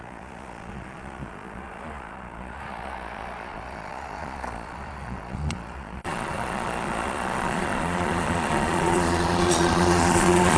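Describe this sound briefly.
A low, fairly quiet rumble.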